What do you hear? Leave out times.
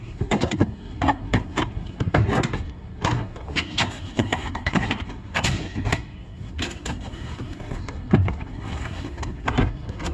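Plastic interior trim panel of a 2005 Honda Civic's driver's door being pulled off the door: a long run of sharp clicks and knocks with plastic rubbing as the panel is worked loose.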